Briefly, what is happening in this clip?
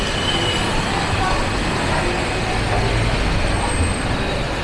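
Busy city street ambience: chatter of passers-by and footsteps on a pedestrian pavement, with traffic and a tram running alongside.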